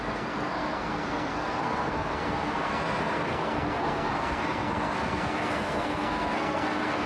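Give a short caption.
Škoda-built ČD class 163 electric locomotive accelerating a passenger train past: a steady running hum with a whine that rises in pitch as it gathers speed.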